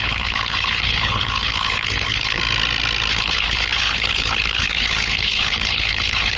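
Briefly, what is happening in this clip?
Case 800 tractor's propane engine running steadily under load while pulling a plough.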